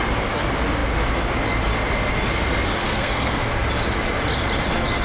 Arset Aouzal Rd, Marrakesh, Morocco - Riad Helen
Et les oiseaux, et les voitures, de la terrasse.
12 March 2018, 10:09